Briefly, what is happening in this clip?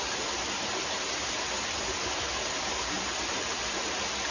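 Steady hiss of water falling from a rock waterfall into a swimming pool.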